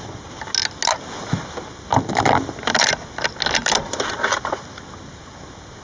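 A run of irregular light clicks and rattles from gear being handled, which stops about four and a half seconds in.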